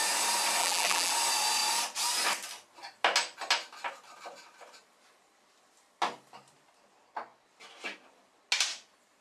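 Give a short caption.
Power drill with a long wood bit boring into a pine block.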